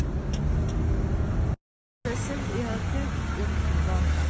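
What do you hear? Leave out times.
Steady low engine hum heard from inside a car.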